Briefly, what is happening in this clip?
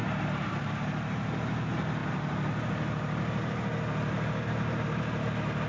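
Sonalika tractor's diesel engine running steadily at an even speed, heard close up from the driver's seat as the tractor works through a muddy, flooded paddy field.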